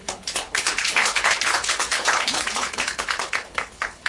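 A small audience clapping, building up within the first second and tapering off near the end.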